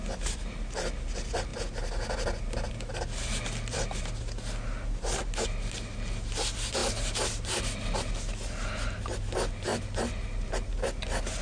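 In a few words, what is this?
pencil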